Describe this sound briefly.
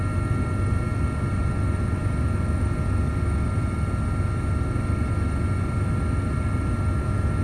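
Helicopter in flight, heard from inside the cabin: a steady, loud rumble from the rotor and engine, with several constant high-pitched whines above it.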